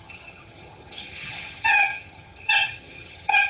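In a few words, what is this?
monkey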